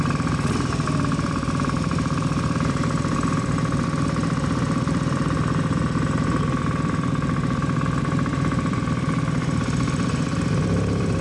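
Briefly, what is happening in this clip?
Motorcycle engines idling steadily.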